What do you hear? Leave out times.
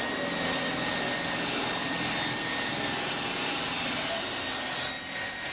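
Cordless drill running at high speed with a sanding pad scuffing a plastic headlight lens: a steady motor whine over the hiss of the pad.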